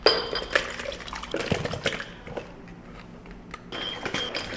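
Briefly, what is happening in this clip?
Kitchen clatter: dishes and utensils knocking and clinking, several clinks leaving a short ringing tone.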